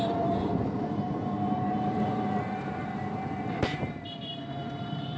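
Motorized three-wheeler's engine running as it rides along, a steady rumble with a thin whine above it. A sharp knock comes about four seconds in, after which a high steady tone joins the engine noise.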